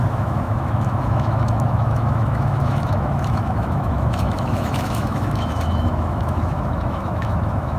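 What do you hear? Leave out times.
River water lapping at a gravel bank under a steady low rumble.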